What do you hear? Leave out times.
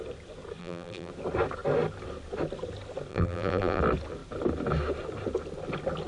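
Paddling a small boat on a river: paddle strokes splashing and dripping in the water, with irregular knocks against the hull.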